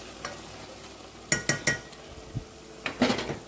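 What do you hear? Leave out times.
Onions and seasoning cooking in a pot with a low steady sizzle as they are stirred.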